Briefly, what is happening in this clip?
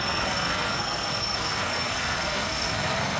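Airbus H160 helicopter running on the ground with its rotors turning, a steady loud rotor and engine noise with a thin high turbine whine held over it.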